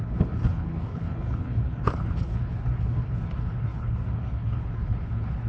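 Tennis balls being struck with racquets on a hard court: a few sharp pops, the loudest about one and a half seconds in, over a steady low rumble.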